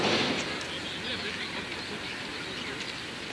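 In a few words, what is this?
birds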